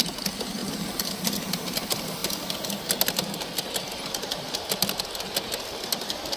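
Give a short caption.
LGB G-scale garden-railway train rolling past close by, its wheels making a rapid clicking clatter over the track that builds up as it nears.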